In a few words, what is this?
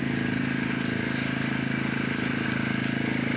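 lawn mower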